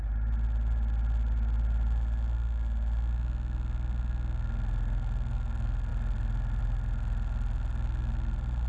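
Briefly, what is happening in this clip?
Yamaha Grizzly ATV's single-cylinder engine running as it is ridden through mud.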